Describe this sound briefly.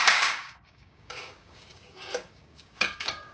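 Irregular metallic clicks and clinks from hands handling the feed motor and hand wheel of a Kwik-Way on-car brake lathe.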